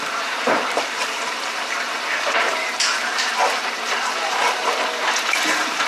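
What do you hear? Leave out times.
Catfish sizzling as it fries in a pan, with a few short scrapes of a spatula breaking it up.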